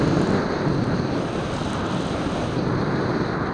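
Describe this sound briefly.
Wind rushing over the microphone of a keychain 808 camera mounted on an EasyStar 2 foam RC plane in flight.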